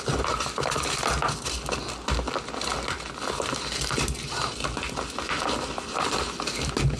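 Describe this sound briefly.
Hands squeezing and crushing blocks of reformed gym chalk in a plastic tub: a dense, irregular crunching and crackling as the chalk chunks crumble into powder.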